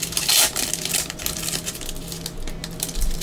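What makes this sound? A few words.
card pack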